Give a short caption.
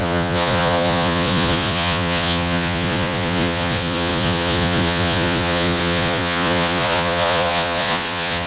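Several battery-powered Plarail toy trains running on plastic track: a steady whirring rattle of small motors and wheels on the rails that swells and fades as trains pass close, with a few sharp clicks.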